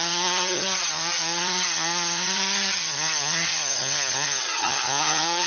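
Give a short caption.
Gas chainsaw running at high revs, its pitch dropping and recovering again and again as it is loaded in cuts through branches on a brush pile.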